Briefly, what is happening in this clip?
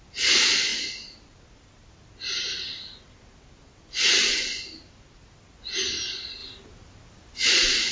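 A man breathing slowly and steadily through his nose while at rest.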